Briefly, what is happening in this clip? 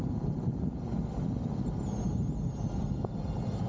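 Steady wind rush, tyre noise and engine drone of a Jeep driving with its top off, heard from inside the open cab.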